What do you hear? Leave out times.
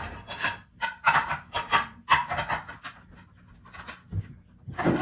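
Dishes clinking and clattering as a dishwasher is unloaded and plates are put away in a cabinet.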